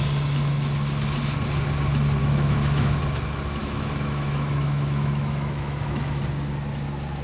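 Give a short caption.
Steady drone of the Lockheed WP-3D Orion's turboprop engines in flight, with rushing air noise. The drone starts abruptly, and a fainter higher whine sits above it.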